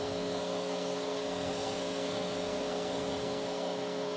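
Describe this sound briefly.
Pressure washer running with a steady motor hum.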